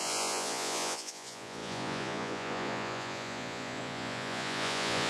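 Small waves breaking and washing over a shingle beach, a steady hiss, with a faint low hum underneath in the middle seconds.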